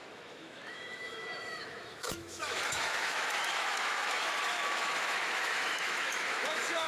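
Basketball arena crowd: low murmur, then one sharp thud about two seconds in, after which the crowd cheers and applauds steadily to the end.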